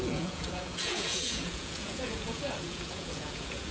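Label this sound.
street ambience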